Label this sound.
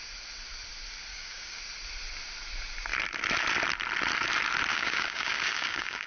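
waterfall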